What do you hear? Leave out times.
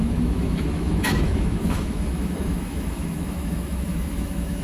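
ZiU-682G-016.02 trolleybus running: a steady low rumble.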